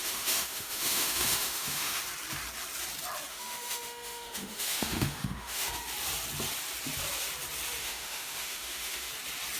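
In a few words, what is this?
plastic bag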